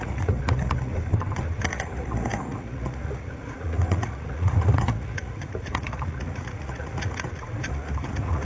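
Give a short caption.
Wind buffeting the microphone and water rushing past the hull of an 18ft skiff sailing fast, a loud, uneven low rumble with scattered splashes and crackles.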